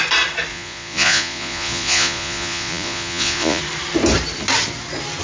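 Metal spatula scraping and clanking against a metal wok while stirring raw pork cubes into sautéing tomato, garlic and onion, over a frying sizzle. The strokes come as a series of separate scrapes, the loudest about three and a half seconds in.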